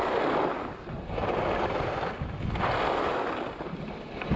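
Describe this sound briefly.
Skis carving turns on groomed, packed snow.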